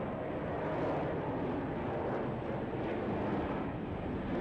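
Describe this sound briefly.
Jet airliner flying overhead.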